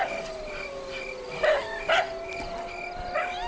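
Dogs barking: about five short, sharp barks, with long drawn-out howling underneath that sinks a little in pitch and then holds. Insects chirp steadily in the background.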